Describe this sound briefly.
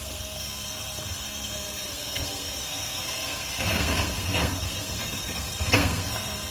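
Copper-wire rolling ball sculpture running: half-inch steel balls rolling and rattling along the wire tracks with sharp clicks, over a steady mechanical running sound.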